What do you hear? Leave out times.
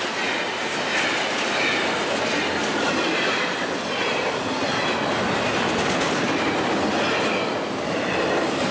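Double-stack intermodal freight cars rolling past close by at speed: a steady clatter of steel wheels over the rail joints over a deep rumble, with wavering squeals from the wheels.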